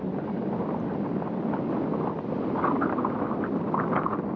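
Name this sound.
wind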